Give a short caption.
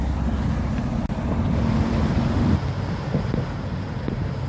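Street traffic: vehicle engines and tyres passing, with a truck among them. The sound changes abruptly a few times, like separate clips joined together.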